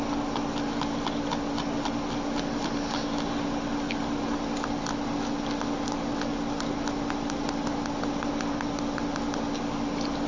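Close-up eating sounds: many small clicks and crackles from chewing and from fingers picking at a slice of stuffed-crust supreme pizza, over a steady low hum.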